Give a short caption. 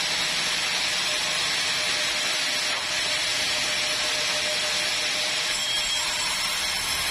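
Sawmill band saw running steadily as it rips a long timber beam, a continuous whine and cutting noise.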